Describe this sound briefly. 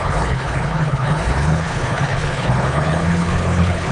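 Diesel engine of a 1996 Ford L9000 truck running and being revved up and down several times, heard from inside the cab.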